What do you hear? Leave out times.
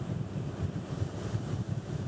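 A ski plane's engine and propeller running at a steady drone, with a faint steady high whine above it.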